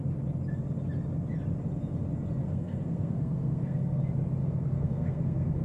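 EMD SW1200 switcher locomotive's 12-cylinder two-stroke diesel engine running in a steady low drone as the locomotive moves slowly along the track.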